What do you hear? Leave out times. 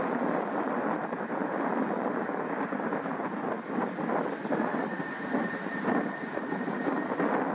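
Jet airliner's turbofan engines at takeoff thrust: a steady roar.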